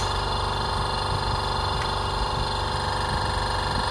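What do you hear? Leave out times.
Benchtop motorized leather-strap machine humming steadily.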